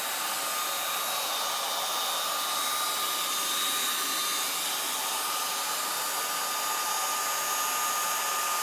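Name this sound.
hair dryer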